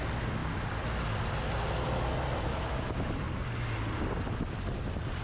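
Wind rushing over the microphone of a camera on a moving motor scooter, with the scooter engine's low drone underneath, from riding in city traffic.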